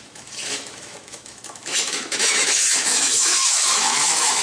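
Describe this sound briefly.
Plastic packing wrap rustling and crinkling as hands work inside it around the statue, in uneven bursts.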